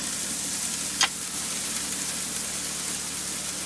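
Small engine-driven water pump running steadily, feeding a highbanker sluice through a hose, under a steady rush of water. A single sharp click about a second in.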